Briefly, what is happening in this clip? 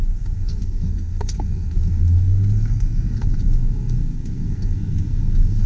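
Chevrolet Silverado 2500 pickup truck driving: a steady low engine and road rumble.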